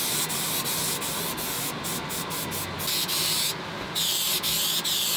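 Aerosol spray paint can hissing as paint goes on, broken by several brief stops between passes. A little past the middle it pauses for about half a second. It then starts again, the hiss swelling and fading with each sweep of the can.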